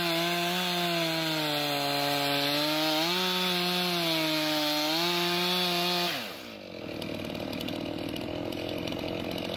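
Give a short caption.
Stihl chainsaw cutting at full throttle through a thick log, its pitch dipping and rising as the bar loads in the wood.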